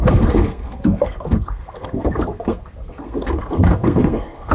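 Water slapping and splashing against the hull of a small boat on a choppy sea, in irregular low thumps, with some wind on the microphone.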